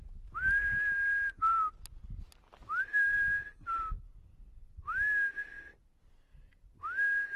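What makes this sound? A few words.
whistling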